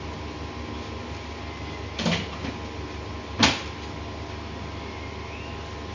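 Two short knocks, one about a third of the way in and a sharper, louder one about a second and a half later, over a steady low hum.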